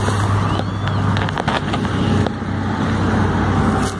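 Rustling and crackling of dry grass and brush underfoot, with handling noise from the phone and a mesh bag, and a few sharp clicks in the first half and one about two and a half seconds in.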